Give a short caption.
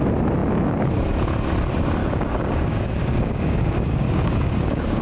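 Steady road and engine noise of a moving car, with wind rushing over the microphone.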